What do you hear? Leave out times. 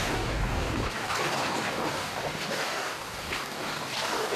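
Water splashing and lapping around a small boat at sea, with irregular splashes.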